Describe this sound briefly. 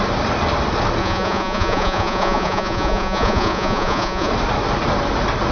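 Heavy rain pouring steadily, a loud, dense and even hiss.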